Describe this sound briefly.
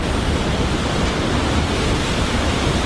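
Mountain river rushing through whitewater rapids: a loud, steady roar of water.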